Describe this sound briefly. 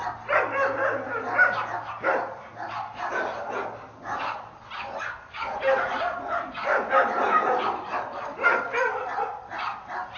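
Dogs barking and yipping over and over, with a faint steady low hum underneath.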